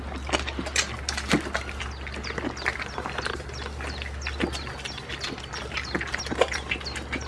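Goats crunching and chewing crisp pieces of red pepper taken from a hand, a quick irregular run of wet snapping crunches over a steady low hum.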